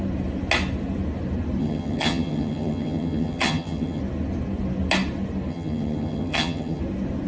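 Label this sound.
metronome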